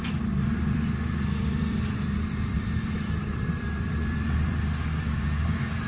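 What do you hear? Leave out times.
Volvo crawler excavator's diesel engine running steadily as the machine swings and digs, with a few faint knocks.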